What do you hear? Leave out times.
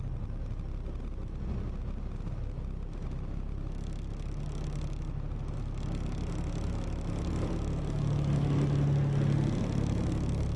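Box truck driving down the road: steady engine and road noise.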